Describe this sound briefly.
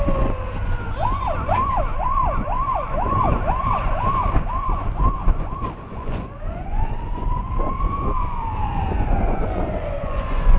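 Fire engine siren.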